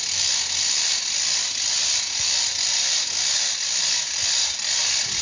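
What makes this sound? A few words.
piling machine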